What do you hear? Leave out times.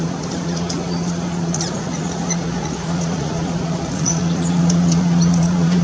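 A steady low hum runs throughout, with many brief, faint high-pitched bird chirps and chips scattered over it, a few in quick little runs.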